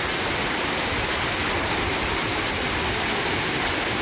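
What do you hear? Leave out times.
Steady loud rush of whitewater from a fast mountain stream tumbling over boulders.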